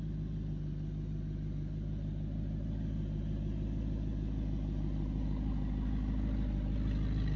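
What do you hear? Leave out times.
2009 Audi R8's engine idling steadily.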